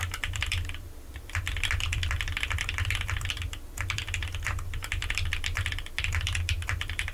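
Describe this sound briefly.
Continuous typing on a WKL Hex3C mechanical keyboard with lubed Tealios linear switches in a POM plate, a foam-filled case and ePBT Dolch keycaps.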